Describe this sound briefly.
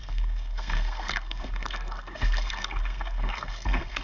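Water rushing and splashing along a kayak's hull, heard right at the low-mounted camera, with many small splashes and droplets ticking on the housing over a steady low rumble.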